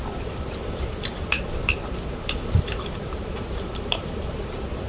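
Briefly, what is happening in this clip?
A person chewing a mouthful of sardines, vegetables and rice and spooning more from a plate, with a few scattered sharp clicks.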